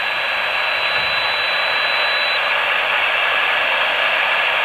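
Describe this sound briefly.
Steady hiss of band noise from a Ten-Tec SP-325 shortwave receiver in lower-sideband mode on the 40-metre band, tuned where no station is heard.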